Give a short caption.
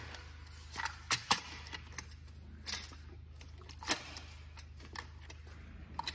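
Scattered metal clicks and clanks as a steel battery-module hanger, a lifting frame with hooks, is set down on EV battery modules and shifted into place.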